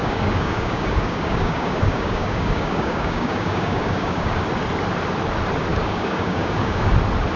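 Wind buffeting the microphone: a steady rushing noise with a gusty low rumble.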